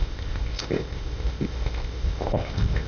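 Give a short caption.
A man chewing a mouthful of egg soup.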